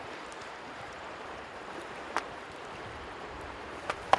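Steady flow of a shallow river over stones, with a few sharp clicks: one about halfway through and two close together near the end, the last the loudest.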